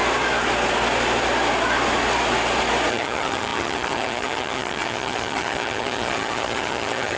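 Engine-driven air compressor for borewell cleaning running steadily, a dense, unbroken machine noise at a constant level.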